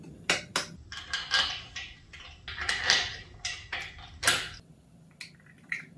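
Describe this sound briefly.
Steel clamp fixture being fitted onto the square steel tube of a motorcycle chassis jig.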